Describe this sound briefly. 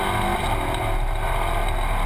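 Ferrari 458 Challenge's V8 engine heard from inside the cockpit, revving up through the gears in repeated rising climbs and dropping back on downshifts.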